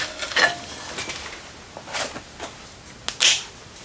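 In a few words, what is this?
bicycle chain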